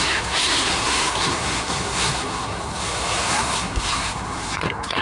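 Handling noise from camera gear: fabric and padding rustling and scraping as a telephoto lens in a camouflage cover is lifted out of a padded camera bag. A few sharp clicks and knocks come near the end.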